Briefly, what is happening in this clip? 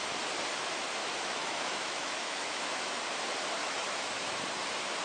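Iguazu Falls' Salto San Martín and neighbouring cascades thundering down: a loud, steady, even rush of falling water, more hiss than deep rumble, unchanging throughout.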